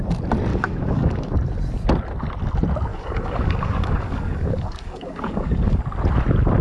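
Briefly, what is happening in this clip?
Wind buffeting the microphone while a kayak is paddled, with paddle strokes splashing in the water.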